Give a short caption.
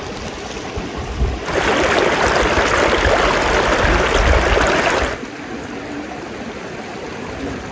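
Shallow mountain stream running over rocks, steady throughout.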